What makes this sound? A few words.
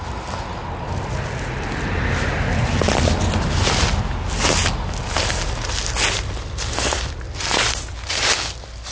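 footsteps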